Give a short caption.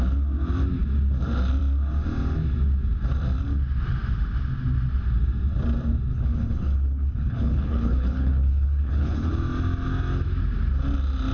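Sprint car's engine heard through a camera mounted on the outside of the car, pulling hard on a timed run: the revs climb and drop again and again through the gear changes and corners, over a heavy steady low rumble.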